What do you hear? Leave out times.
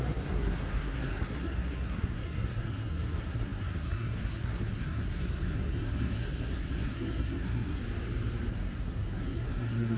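Steady low rumble of road traffic, with a vehicle engine faintly passing now and then.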